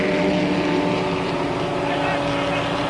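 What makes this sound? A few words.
race car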